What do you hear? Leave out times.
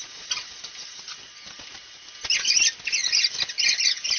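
Hands working on the plastic body and circuit board of a DJI Phantom 4 drone, making scattered small clicks, scrapes and squeaks.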